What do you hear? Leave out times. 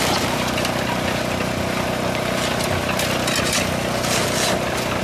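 Portable generator's engine running steadily, powering an electric concrete mixer whose drum turns with concrete mix tumbling inside.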